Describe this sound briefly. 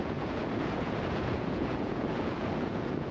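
Steady wind buffeting the microphone, a continuous rushing noise with no let-up.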